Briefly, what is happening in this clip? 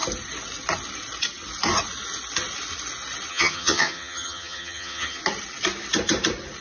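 Metal spoon stirring and scraping ground beef in sauce around a frying pan.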